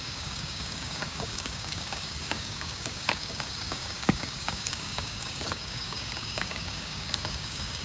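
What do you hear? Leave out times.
Rain falling steadily, with individual heavy drops landing as sharp, irregular ticks over the hiss.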